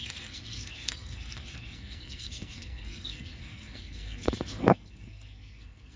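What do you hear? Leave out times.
Small birds chirping in the background, with light rustling and clicking from rabbits moving and chewing leaves in straw.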